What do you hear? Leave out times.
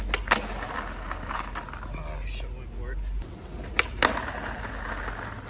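A skateboard rolls on street asphalt with a low rumble that rises and falls, broken by about a dozen sharp clacks as the tail pops, the trucks hit and grind along a lacquered concrete curb, and the board lands or falls.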